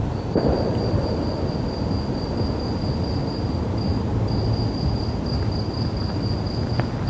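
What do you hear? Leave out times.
An insect trilling steadily at a high pitch in the night woods, with a few short breaks, over a low background rumble.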